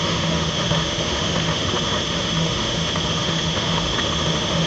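A pot of beans in blended tomato and pepper, with red palm oil just added, simmering and bubbling steadily, with faint scattered pops over a steady low hum.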